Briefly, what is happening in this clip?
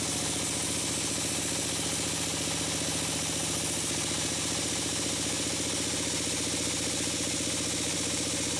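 Large vertical band sawmill running steadily, its band blade sawing pine with a constant machine hum under a dense hiss.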